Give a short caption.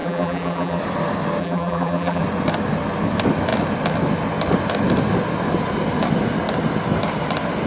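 Steady low drone of a ship's or boat's engine.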